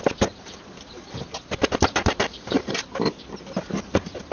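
Small metal parts of a painted bench vise clicking and knocking irregularly as they are handled and fitted together: the clamp screw with its T-handle, the jaw pieces and small pins. The knocks come thickest around the middle.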